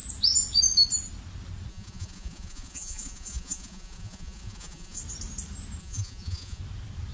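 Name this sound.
rain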